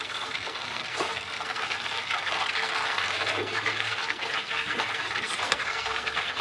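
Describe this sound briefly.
Liquid poured into a cooking pot and running water, with a few light clinks and knocks.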